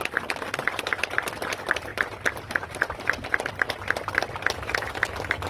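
Crowd applauding: a dense patter of hand claps, with a few louder individual claps standing out.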